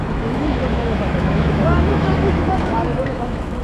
Berlin: Vermessungspunkt Maybachufer / Bürknerstraße - Klangvermessung Kreuzkölln ::: 10.08.2010 ::: 09:07